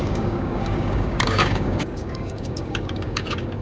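Coins clinking as they are fed into a drink vending machine's coin slot: a cluster of sharp clicks about one and a half seconds in, then lighter clicks near the end, over a steady low hum.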